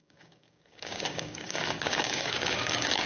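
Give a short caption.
Foil spice packet crinkling as it is shaken and squeezed to empty the masala powder out.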